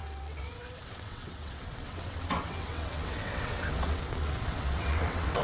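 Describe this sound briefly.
Italian sausages sizzling on a hot grill grate as they are lifted off with metal tongs, the sizzle building over a low rumble.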